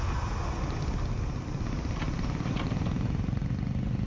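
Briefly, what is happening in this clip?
Motorcycle engine running on the move, with heavy wind noise on the bike-mounted microphone.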